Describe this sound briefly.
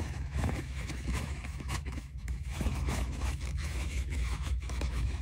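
Paper towel rustling and rubbing as excess ink is wiped off a freshly filled fountain pen, with a few small clicks of handling.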